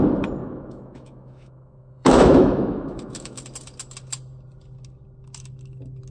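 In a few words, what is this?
pistol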